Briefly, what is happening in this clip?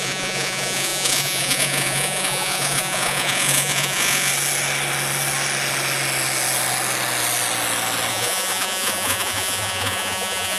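A pulling tractor's engine runs flat out, hauling a weight-transfer sledge.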